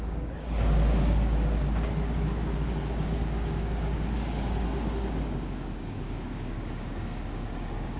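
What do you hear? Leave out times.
Volvo 22-tonne excavator's diesel engine running while it digs out soil.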